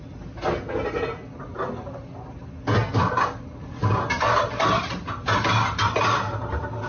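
Kitchen dishes and metal cutlery clattering: a few soft knocks about half a second in, then a quick run of sharp clinks and knocks.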